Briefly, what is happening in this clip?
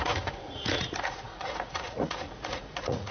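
Irregular clicks and knocks of plastic and metal parts being handled, as the tuning-dial mechanism of an opened radio-cassette recorder is adjusted by hand.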